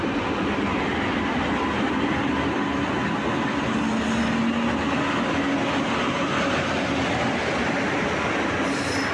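Passenger train hauled by an electric locomotive passing close alongside the platform: a loud, steady rumble of steel wheels on the rails as the locomotive and then the coaches go by.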